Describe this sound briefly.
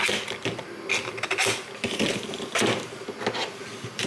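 Eggs clicking and knocking against a plastic penguin-shaped egg holder as they are loaded into it and set in a steel pot of water, a string of sharp clicks starting after a brief silence.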